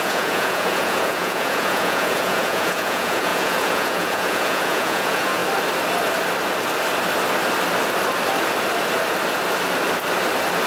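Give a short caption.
Rain falling steadily on open pond water, an even hiss with no breaks.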